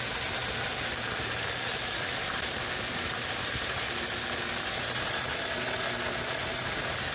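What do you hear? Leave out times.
Homemade corn mill driven by a recycled blender motor, running steadily while its spinning metal paddle smashes dried corn kernels against a strainer screen. It makes a loud, even whirring noise with a steady low hum under it.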